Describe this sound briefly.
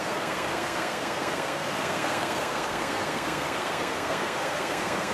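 Fast river rapids rushing over boulders: a steady, even rush of whitewater with no change in level.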